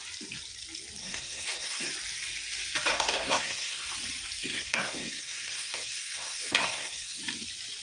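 A steel spatula stirring a thick duck curry with potatoes in a metal pot, over a steady sizzle from the hot sauce, with a few louder scrapes against the pot.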